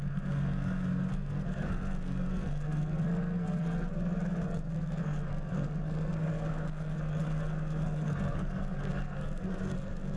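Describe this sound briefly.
Jet ski engine running at speed, heard from the handlebars, with the hiss of spray off the hull. The engine note dips and rises a few times as the throttle changes.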